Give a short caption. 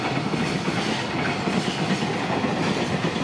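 A freight train passing over a level crossing, its wheels clacking over the rail joints.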